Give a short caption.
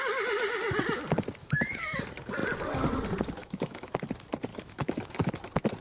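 A horse whinnying.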